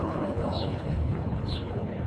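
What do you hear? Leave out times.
A bird chirping.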